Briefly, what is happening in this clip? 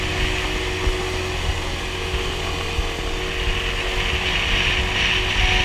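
Motor scooter being ridden along a road, its engine droning steadily under a constant rumble of wind buffeting the microphone.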